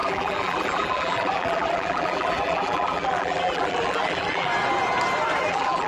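Arena crowd: many voices talking and shouting at once, as a steady hubbub with individual shouts rising above it.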